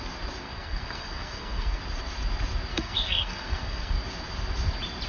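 Steady background with a thin high-pitched whine and a low rumble. A short chirp comes about two and a half seconds in, and a run of quick short chirps near the end.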